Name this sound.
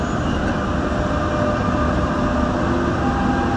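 metro train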